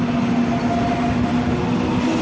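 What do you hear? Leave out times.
Commuter electric train running past close by: rail rumble.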